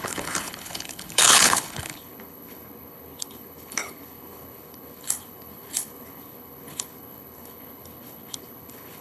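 Plastic meat packaging rustling and crinkling as it is opened, loudest in a burst about a second in. Then about six sharp, spaced clicks as kitchen scissors snip raw pork in a glass bowl.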